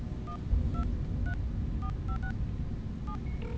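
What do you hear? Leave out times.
Cell phone keypad tones: about seven quick beeps as a number is dialled.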